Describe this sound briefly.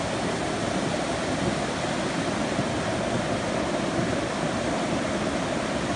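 Flash-flood torrent of muddy water rushing down a narrow stone channel.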